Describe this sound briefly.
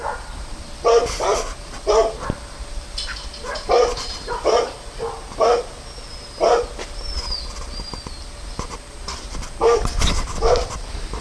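Dog barking over and over, short high barks coming in quick runs of several with brief pauses between them.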